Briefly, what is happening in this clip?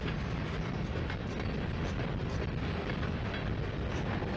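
Freight train cars rolling past: a steady, loud rumble of wheels on rail with frequent sharp clicks and clanks.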